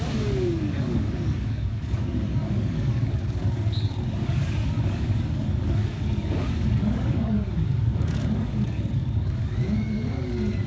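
Many motorcycles riding off one after another, a dense din of engines with several revving up and down at once.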